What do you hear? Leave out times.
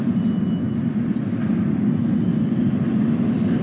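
Alstom-built R160A subway train approaching through the tunnel: a steady low rumble that grows gradually louder.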